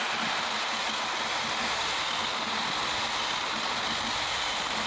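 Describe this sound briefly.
Handheld drill-style paddle mixer running steadily as it stirs self-leveling cement topping in a 5-gallon pail, the mix being timed.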